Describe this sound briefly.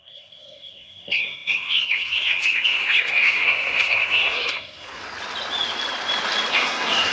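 Forest ambience.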